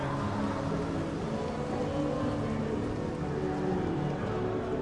Běhounská, Brno-střed, Česko - St. James Square (Jakubské náměstí)
Recorded on Zoom H4n + Rode NTG 1, 14.10. 2015 around midnight.